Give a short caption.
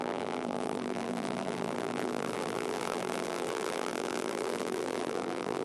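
Several dirt-track stock cars racing together, their engines overlapping in a loud, steady running sound whose pitches waver up and down as the cars lift and accelerate around the oval.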